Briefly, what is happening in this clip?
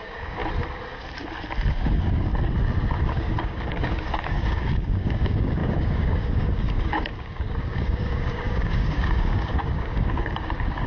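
Canyon Grand Canyon CF SL 8.9 carbon hardtail mountain bike riding fast down a dirt singletrack: wind buffeting the microphone as a low rumble, with tyres on dirt and the bike rattling over bumps in scattered sharp clicks.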